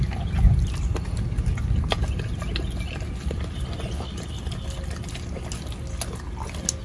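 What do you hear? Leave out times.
A pit bull chewing and tearing at a whole raw chicken.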